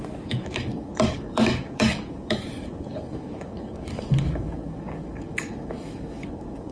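Fork clicking and scraping against a ceramic plate: a run of sharp clicks about one to two seconds in, then a dull knock about four seconds in.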